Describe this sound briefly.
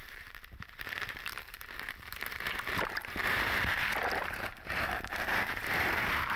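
Car driving, a steady low engine and road hum heard from a camera on the bonnet.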